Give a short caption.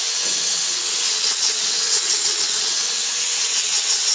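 Electric angle grinder with a sanding disc running and sanding a curved wooden handrail piece: a steady motor whine under a gritty abrasive hiss.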